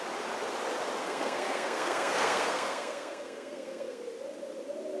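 Sea surf rushing and breaking: the noise swells to a peak about two and a half seconds in, then falls away, leaving a faint wavering tone.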